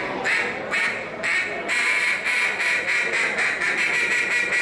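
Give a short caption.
Mallard duck call blown by a contest caller in a competition routine: a run of quacks that quickens into a fast, rattling run of notes.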